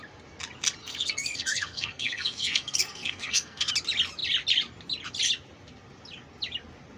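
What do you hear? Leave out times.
Budgerigars chirping and chattering, a rapid run of high warbling chirps and squeaks.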